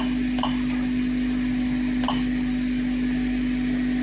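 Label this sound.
Geiger counter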